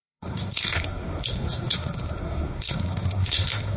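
Crackling, crunchy handling noise with a few sharper clicks over a low hum, as a hand grips and squeezes a mesh squishy stress ball.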